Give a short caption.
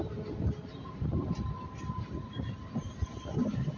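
MEMU electric train running on the track, wheels knocking irregularly over rail joints, with a steady wheel squeal.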